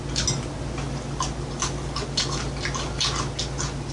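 Mouth sounds of eating: soft chewing and lip smacks, with a few light clicks of cutlery against dishes.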